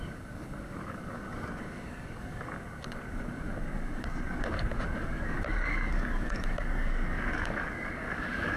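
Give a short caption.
Vekoma inverted roller coaster train running along its track, heard from on board.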